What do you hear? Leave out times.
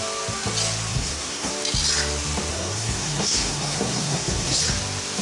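Stir-fry sizzling in a wok.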